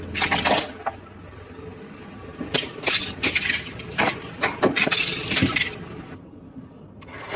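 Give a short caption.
Plastic toys cracking and crunching as a car tyre rolls over them, in a series of separate bursts of snapping and crackling with short pauses between.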